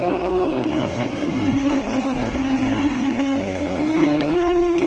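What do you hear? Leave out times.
FPV quadcopter's electric motors and propellers whining steadily in flight, heard from the onboard camera. The pitch dips and climbs with throttle changes.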